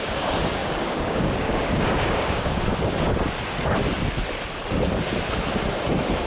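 Wind rumbling and buffeting on the microphone in uneven gusts, over the wash of sea waves.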